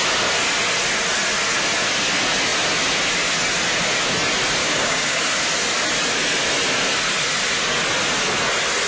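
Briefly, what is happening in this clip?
Steam locomotive letting off steam.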